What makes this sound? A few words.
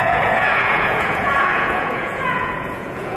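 shouting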